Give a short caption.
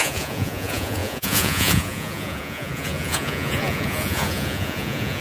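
Wind noise on a handheld camera's microphone while walking, with a few short knocks.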